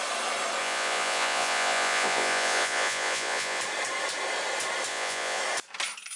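Handheld gas blowtorch burning with a steady hiss that cuts off abruptly near the end.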